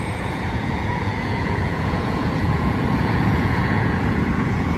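Steady rumble of road traffic passing close by, growing gradually louder, with a faint high whine held throughout.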